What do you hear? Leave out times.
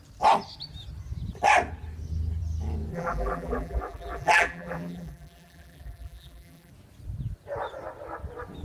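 Small puppy barking.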